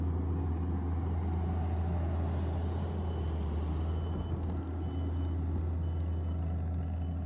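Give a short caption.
Kubota SVL90 compact track loader's diesel engine running steadily as the machine pushes a grading blade through loose soil.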